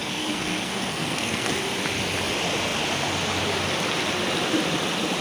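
Shallow rocky stream rushing over stones, a steady hiss that grows slightly louder.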